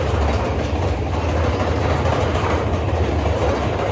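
Big Thunder Mountain Railroad mine-train roller coaster cars running along the track, a steady rumble and rattle heard from inside a moving car.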